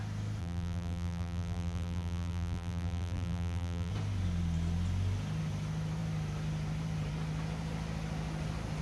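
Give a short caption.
Diesel engine of heavy earthmoving machinery running under load, its engine note stepping up and down in speed several times as the machine works.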